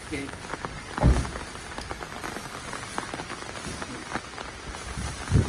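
Filled sandbags being handled and dropped onto a pile: two dull thuds, about a second in and near the end, among scattered rustling and scraping of the bags.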